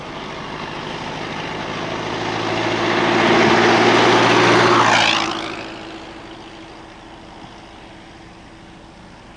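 Vintage open-wheeled race car's engine approaching, passing close by about four and a half to five and a half seconds in with a drop in pitch as it goes past, then fading away down the road.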